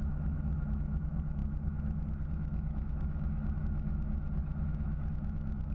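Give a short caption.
Fishing boat's engine running steadily, a constant low hum with several steady tones and no change in speed.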